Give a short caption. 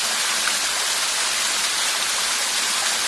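Small waterfall, several thin streams spilling over a rock wall and splashing into a shallow pool: a steady, unbroken hiss of falling water.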